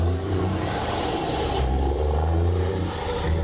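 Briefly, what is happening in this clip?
Heavy truck's diesel engine pulling a lowbed trailer, revving up and dropping back again and again as it shifts up through the gears.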